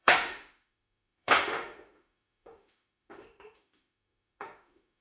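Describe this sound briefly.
A series of hard knocks.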